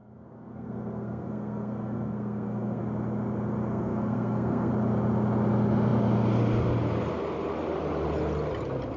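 Military half-track's engine running as the vehicle drives up close, a steady low hum that builds to its loudest about five and a half seconds in. The engine note drops lower about six and a half seconds in, then fades away near the end.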